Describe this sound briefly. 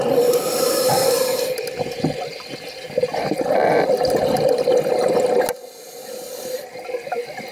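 Scuba diver breathing through a regulator, heard underwater.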